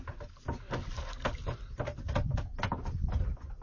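Freshly caught red-bellied piranhas flapping against the bottom of a boat: a dense, irregular clatter of knocks and slaps.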